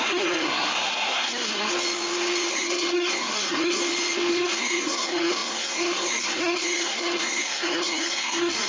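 Table saw running and ripping a thin white sheet along the fence, with a steady motor hum under the cutting hiss. The hiss pulses roughly twice a second from about one and a half seconds in as the sheet is pushed through.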